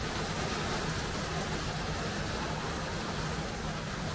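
Light rain falling: an even, steady hiss with a faint low hum beneath it.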